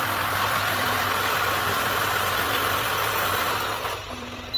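Niche Zero conical-burr coffee grinder running as it grinds an 18 g dose of beans, a steady motor hum with a gritty grinding noise, which stops about four seconds in when the dose is done.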